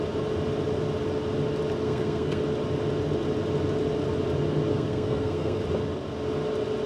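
Steady background hum of running machinery, with one constant mid-pitched tone under it and a faint tick about two and a half seconds in.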